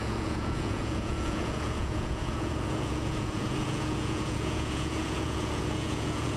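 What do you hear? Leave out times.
Steady mechanical drone of heavy machinery engines with a constant whine.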